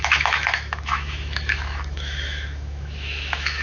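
A metal spoon in a ceramic bowl of thick Vegemite, butter and garlic spread. A run of quick clinks comes in the first second, then soft, sticky scraping as the paste is scooped and dropped. A steady low hum runs underneath.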